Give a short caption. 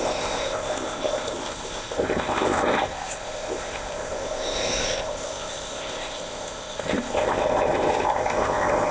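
Scuba diver breathing underwater through a demand regulator.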